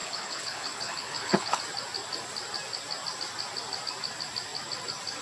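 Insects chirping in an even rhythm of about five chirps a second over a steady high-pitched whine. Two brief sharp sounds come about one and a half seconds in.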